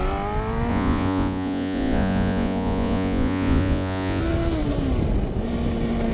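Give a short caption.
1993 Honda CBR900RR's inline-four engine pulling hard under acceleration, heard from the rider's seat.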